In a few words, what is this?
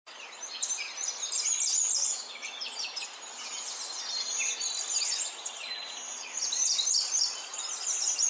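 birds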